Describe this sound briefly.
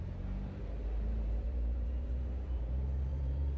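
Diesel bus engine heard from inside the cabin, pulling away from a standstill.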